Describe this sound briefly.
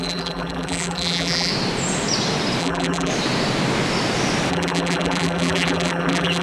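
Steady rush of mountain water, with small birds chirping above it now and then.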